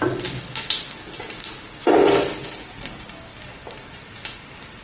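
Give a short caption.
A metal spoon knocking and scraping against a white enamel pot, about eight to ten separate clinks each ringing briefly, as fried onion and garlic are lifted out of the hot oil.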